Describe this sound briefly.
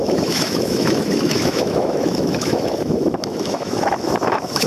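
Wind buffeting the microphone over choppy water slapping against a kayak hull.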